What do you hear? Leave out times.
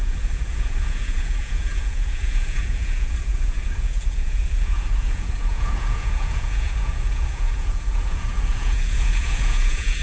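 Wind buffeting a small action camera's microphone during a downhill ski run, a steady deep rumble, with the hiss of skis gliding over groomed snow that swells and eases a couple of times.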